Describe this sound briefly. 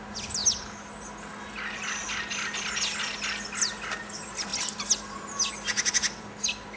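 Birds chirping and calling.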